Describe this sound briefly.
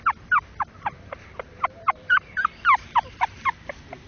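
Newborn puppies squeaking and crying.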